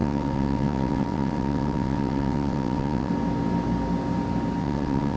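Steady machine hum with a constant high whine over a low drone, unchanging throughout; no tool strikes or clanks stand out.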